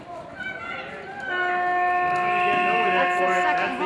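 Arena timer horn sounding one long steady note, starting about one and a half seconds in and lasting about two and a half seconds: the signal for the end of a polo chukker.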